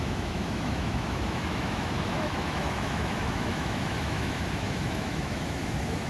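Ocean surf breaking and washing in: a steady rushing noise, with wind rumbling on the microphone.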